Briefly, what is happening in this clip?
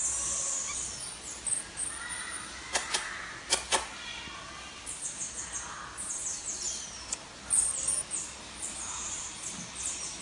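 Baby marmoset giving rapid, very high-pitched chirps and squeaks throughout.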